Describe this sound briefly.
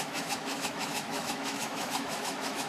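Helical tomotherapy treatment unit running during irradiation: a steady mechanical hum from the machine with a fast, even clicking over it.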